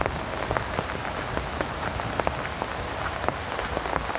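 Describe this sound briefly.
Heavy rain falling on an umbrella: a steady, dense patter of countless sharp drop hits.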